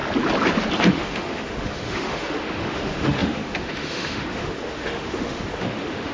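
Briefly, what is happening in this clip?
Water lapping against a small boat's hull at sea, with wind on the microphone and a few louder knocks scattered through.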